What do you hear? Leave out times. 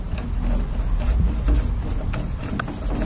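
Screwdriver turning out a screw on a vending machine door's lock assembly.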